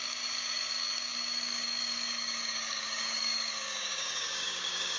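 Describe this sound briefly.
Power drill boring through wooden boards with a long wood bit: a steady motor whine whose pitch sags as the bit bites.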